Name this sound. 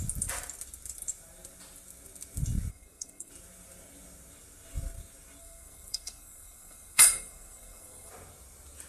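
frying food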